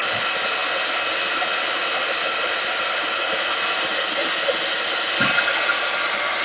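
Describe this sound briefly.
Craft heat gun running steadily, blowing hot air to dry wet ink: a continuous hiss of rushing air with a faint whine from its fan motor.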